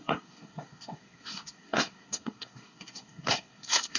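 Glossy trading cards being flipped through by hand: scattered short, sharp clicks and slaps as the cards snap against one another, three louder ones spaced about a second and a half apart.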